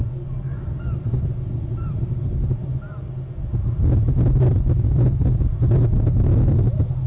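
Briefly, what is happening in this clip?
Wind buffeting an outdoor nest-cam microphone.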